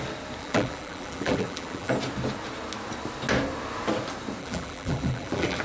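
Peeled potato pieces being picked up off a plastic cutting board and dropped into a bowl: a series of irregular knocks and taps, the loudest about three and a half seconds in.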